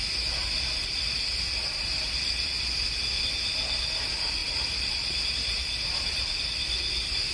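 A steady chorus of night insects, a continuous shrill at several high pitches, over a low, even rumble.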